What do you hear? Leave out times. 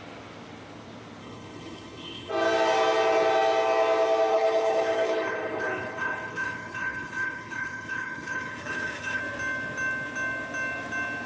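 Norfolk Southern GE D9-40CW diesel locomotive's air horn sounding the grade-crossing signal as the train approaches.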